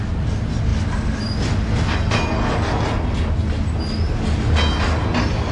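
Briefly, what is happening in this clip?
A train rolling past on the BNSF main line, its wheels giving a steady low rumble with irregular clicks over the rail and short high wheel squeals now and then.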